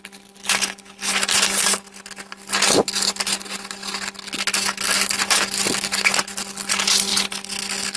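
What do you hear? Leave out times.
Scissors snipping through a sheet of paper in many short, irregular cuts, with the paper rustling as it is turned along a spiral line.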